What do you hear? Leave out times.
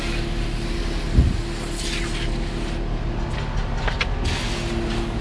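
An engine running steadily.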